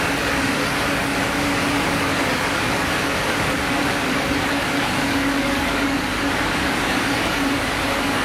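KTTM ring spinning frames running: a loud, steady whir from the spindles and drives, with a constant low hum under it.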